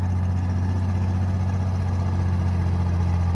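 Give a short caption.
Engine of a homemade sugarcane-hauling truck running steadily as the loaded truck drives slowly up close and past.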